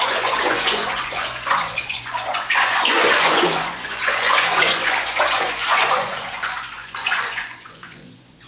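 A hand and arm sweeping and splashing through a full bathtub of water, the water sloshing irregularly; the splashing dies away in the last second or so.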